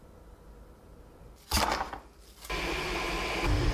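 A quiet stretch, then a short sharp whoosh about halfway through. After it comes the steady whir of a 3D printer's stepper motors running, with a deep low hum joining near the end.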